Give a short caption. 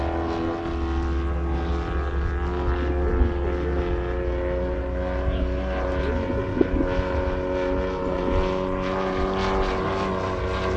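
Radio-controlled model airplane flying, its motor and propeller running steadily.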